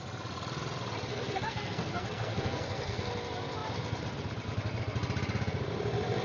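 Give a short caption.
A group of motorcycles riding past together, engines running with some revving, with voices mixed in.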